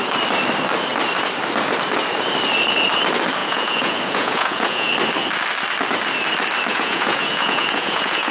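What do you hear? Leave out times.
Loud, dense fireworks and firecrackers going off without pause: a rapid, continuous crackle of bangs and pops.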